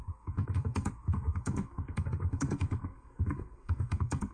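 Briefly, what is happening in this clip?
Typing on a computer keyboard: quick runs of keystrokes in irregular bursts.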